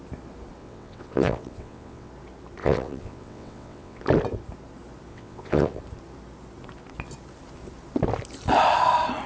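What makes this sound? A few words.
gulping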